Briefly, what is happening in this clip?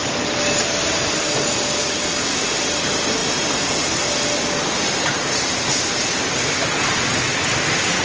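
Toilet paper production machinery running with a steady, even factory noise.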